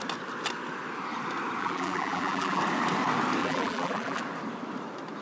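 A car passing on the street: its tyre and engine noise swells to a peak about halfway through, then fades away. A few sharp clicks sound near the start.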